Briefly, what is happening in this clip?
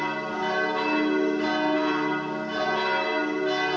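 Several church bells ringing together in a full peal, their strikes overlapping in a continuous, uneven clang over the steady hum of the deeper bells.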